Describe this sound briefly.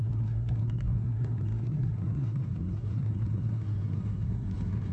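Jet ski engine running steadily at low speed.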